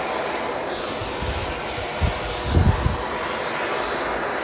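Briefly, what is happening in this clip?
Handheld gas torch burning with a steady hiss while it heats lead body solder on a bare steel car body.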